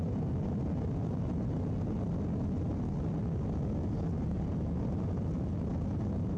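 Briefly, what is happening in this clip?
Airbus A321's jet engines spooling up for takeoff, heard from inside the cabin.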